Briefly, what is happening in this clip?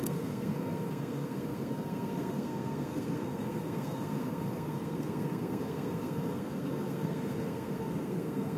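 Airbus A320 cabin noise at a window seat beside the engine: a steady rumble of engine and airflow with a held hum and a fainter, higher tone that drifts slightly down in pitch.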